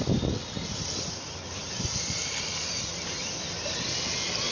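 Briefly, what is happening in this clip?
Radio-controlled drift cars running, their motors whining up and down in pitch as the throttle changes, over a steady high hiss.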